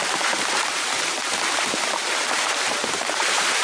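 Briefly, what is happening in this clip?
Heavy rain falling steadily, a continuous hiss dotted with many small, sharp drop hits.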